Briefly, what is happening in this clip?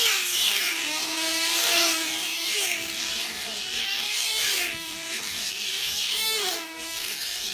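Control-line F2C team-race model's small diesel engine at full throttle, lapping the circle.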